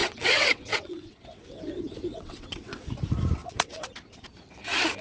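Power drill driving screws into wood in short bursts, with a few sharp clicks between them. A bird coos softly in the background.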